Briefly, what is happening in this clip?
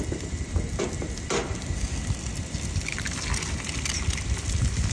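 Meat frying in a pan on a Coleman camp stove, a soft sizzle under a low rumble, with a few sharp taps as eggs are cracked into the pan.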